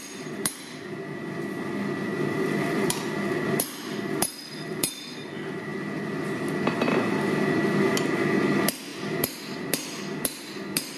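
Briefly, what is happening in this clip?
Hand hammer striking a handled slot punch driven into a red-hot steel bar on the anvil, punching a mortise slot.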